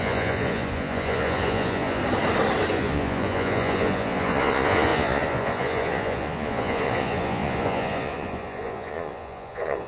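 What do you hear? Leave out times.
Amtrak passenger train, led by a Siemens ACS-64 electric locomotive, passing at speed: the sound swells as it arrives.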